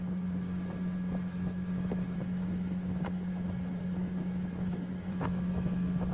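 Dinghy's outboard motor running steadily under way, a loud even drone that holds one pitch.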